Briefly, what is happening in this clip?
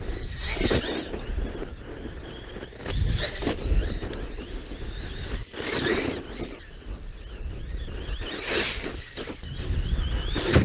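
Arrma Kraton 6S RC truck's brushless motor whining under throttle over a low rumble of running noise.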